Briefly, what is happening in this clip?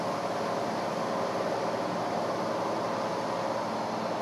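PDQ LaserWash 360 touchless car wash running its high-pressure cycle: a steady machine hum under the hiss of water spray hitting the car.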